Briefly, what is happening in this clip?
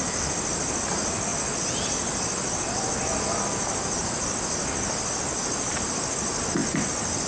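Red-necked woodpecker pecking and chiselling at a tree trunk, knocking in short irregular clusters, several times. A steady high-pitched insect drone runs underneath.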